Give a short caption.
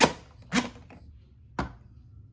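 Toy playset pieces clacking as they are set and pressed into place on the playset.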